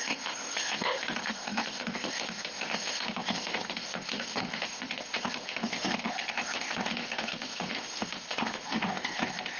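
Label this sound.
sprayer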